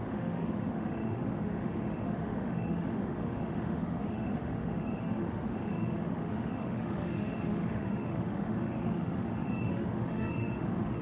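NJ Transit bi-level passenger train arriving slowly: a steady rumble of steel wheels rolling on rail, with a faint steady high whine over it.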